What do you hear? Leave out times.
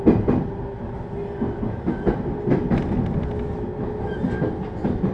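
Running sound inside a JR East 209 series 2100 subseries electric train car: a steady rumble with a motor tone that rises slowly in pitch, and repeated clicks from the wheels over rail joints.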